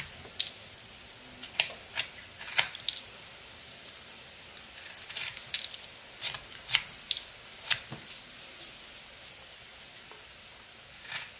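Small pocket-knife blade slicing shavings off a carved wooden blank: a series of short, crisp cutting strokes at irregular intervals, with a couple of brief pauses between runs of cuts.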